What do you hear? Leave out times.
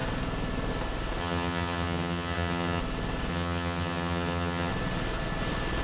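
Helicopter in flight heard from inside the cabin: a loud, steady drone of rotor and engine noise with a few steady high tones running through it.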